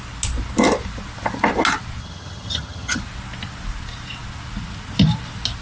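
Scattered small plastic clicks and light knocks from a wire plug connector being pushed together and a small plastic hall flow sensor being handled on a wooden tabletop. Several come in the first two seconds, and a couple more a little after five seconds.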